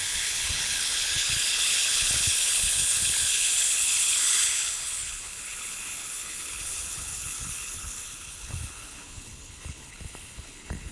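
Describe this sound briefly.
Air hissing through the valve fitting on the lid of a stainless-steel vacuum tumbler drum.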